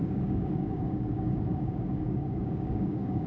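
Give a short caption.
Cabin noise of a Boeing 747-400 in flight: a steady drone of engines and rushing air heard from a window seat.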